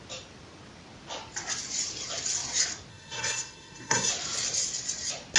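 Kitchen dishes and a spoon being handled while chia seeds are soaked in milk with honey: a few light clicks and stretches of soft scraping noise, then one sharp clink a little over five seconds in, the loudest sound.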